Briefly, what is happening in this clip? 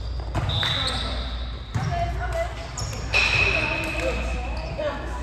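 A volleyball match in a large echoing gym: a ball smacking and bouncing.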